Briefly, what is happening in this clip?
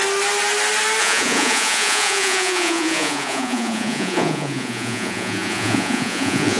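2008 Yamaha R1 inline-four with a Graves full race exhaust, revving on a rolling-road dyno in a power run.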